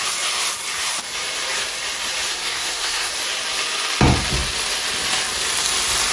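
Marinated chicken pieces sizzling as they fry in hot oil in a pan over high heat, searing without releasing their juices. A single sharp knock comes about three and a half seconds in.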